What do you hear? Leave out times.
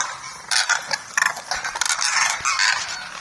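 A large flock of demoiselle cranes calling together while feeding, a dense chorus of many overlapping honking calls.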